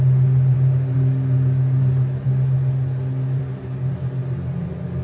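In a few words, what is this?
drone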